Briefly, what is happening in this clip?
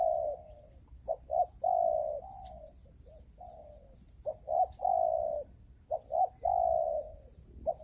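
Spotted dove (tekukur) cooing over and over in a steady run of short coos with barely a break between them.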